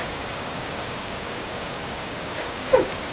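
Domestic cat giving a short meow that falls in pitch about three seconds in, over a faint steady hum.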